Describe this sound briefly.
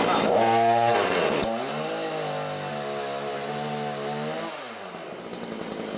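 Chainsaw cutting into an old, partly rotten spruce stump.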